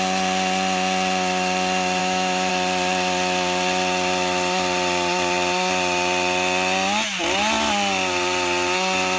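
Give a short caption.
Stihl 500i fuel-injected two-stroke chainsaw running at full throttle while cutting through a log, a steady high engine note.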